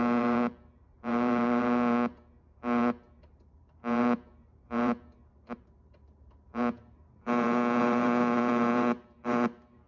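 Panasonic RX-D10 boombox's AM radio putting out a harsh, steady-pitched buzz in on-off spurts as the tuning is stepped up the band, going quiet between frequencies. The longest spurt, about a second and a half, comes near the end.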